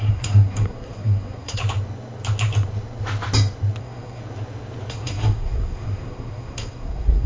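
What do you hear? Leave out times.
Computer keyboard and mouse clicking: about a dozen irregular, scattered key presses and clicks over a steady low hum.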